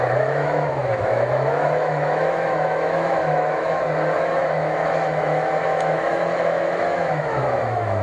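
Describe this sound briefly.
Lada Niva VAZ-2121's four-cylinder petrol engine revving again and again as the stuck car strains in deep mud.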